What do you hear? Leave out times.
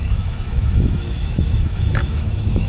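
Small electric motor and gear drive of a 1/24-scale Losi Micro rock crawler whining steadily as it drives through snow, with an uneven low rumble underneath.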